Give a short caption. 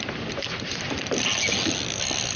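Fishing reel being cranked in spells to bring in a hooked fish, its gears whirring and clicking.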